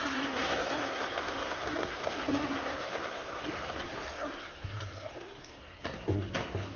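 A 2009 Vaal Hibiscus front-flush toilet flushing. Water rushes into the bowl all at once, stays strong for about five seconds and then eases off, with a couple of sharp knocks near the end.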